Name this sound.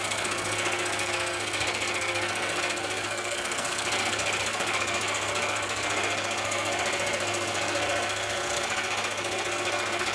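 scroll saw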